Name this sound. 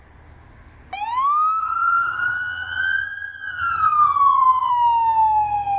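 siren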